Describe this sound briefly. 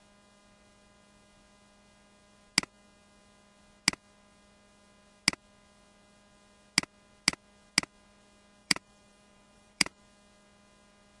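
Ten sharp, separate clicks of computer keys or buttons being pressed.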